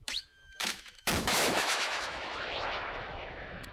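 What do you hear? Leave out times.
Anti-tank guided missile fired from a tripod-mounted tube launcher.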